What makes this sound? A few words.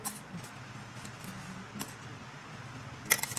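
tongs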